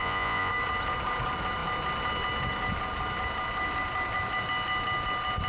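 Level-crossing warning bells ringing steadily while the barriers lift, the sign that the crossing is clearing. Underneath is the fading noise of a departing train, with a short low thump near the end.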